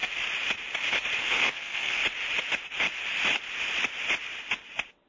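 Ultrasound-detector recording of a thermodynamic disc steam trap cycling very rapidly: a hissing rush broken by quick, irregular pulses several times a second, which cuts off suddenly near the end. This is the 'machine gunning' or 'motorboating' of a worn disc trap, which wastes energy.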